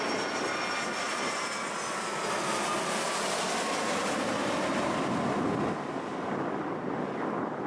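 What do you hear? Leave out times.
Boeing 757's twin jet engines on landing approach, growing steadily louder as the aircraft nears and passes close by, with a whine that falls in pitch.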